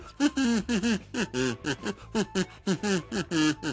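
A man wordlessly vocalising a tune through a small toy held to his lips, kazoo-style, as a quick unbroken run of short notes.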